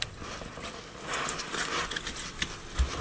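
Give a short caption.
Scattered knocks, clicks and bumps of fishing gear and feet being handled on a small boat's deck.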